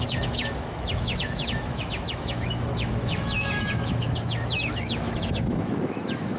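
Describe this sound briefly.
Birds chirping: many short, sharp calls that sweep quickly downward in pitch, coming in rapid runs throughout, over a low steady hum and rumble.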